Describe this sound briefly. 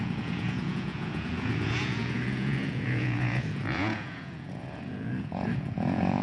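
Motocross dirt bike engines on the track, revving up and down as the riders accelerate and shift gear.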